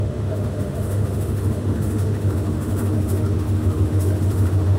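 A coloured pencil being stroked back and forth across slightly coarse drawing paper, making many quick, faint scratches. A steady low hum runs underneath.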